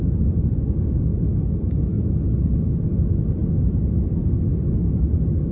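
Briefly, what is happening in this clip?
Airbus A330 at takeoff thrust heard from inside the cabin: a loud, steady low rumble of the jet engines and the takeoff roll, continuing without a break as the aircraft lifts off.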